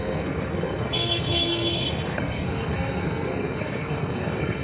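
Steady street noise of passing traffic. A short high-pitched tone sounds about half a second in and lasts under a second.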